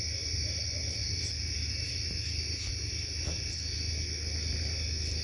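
Steady night insect chorus, crickets chirring in an unbroken high trill, over a faint low hum.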